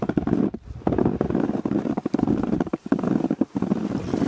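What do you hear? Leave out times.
Skis sliding and scraping over packed snow, with wind rushing over the microphone as the skier moves downhill.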